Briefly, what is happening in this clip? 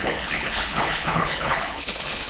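French bulldog whining and making short vocal noises.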